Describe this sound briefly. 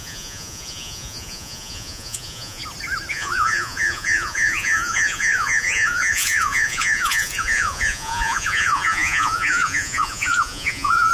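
Forest birds chirping over a steady high-pitched insect drone.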